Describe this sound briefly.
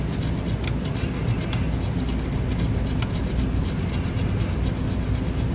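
Small steel hand file with teeth on its edge, drawn across the bit of a brass barrel key held in a vise to cut a ward slot.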